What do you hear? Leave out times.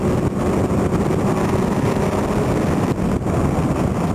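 Onboard sound of a Locost club racing car at racing speed.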